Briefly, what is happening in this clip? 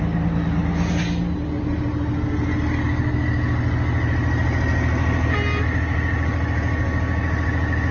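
Heavy turbocharged racing-truck diesel engines idling with a steady low drone.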